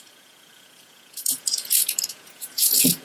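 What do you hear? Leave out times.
Beaded jewelry clicking and rattling as it is handled.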